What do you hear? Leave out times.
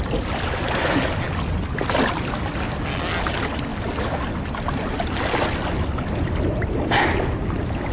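River water splashing and sloshing as a large wels catfish is grappled by hand at the water's edge, with frequent short splashes over a steady wash of moving water.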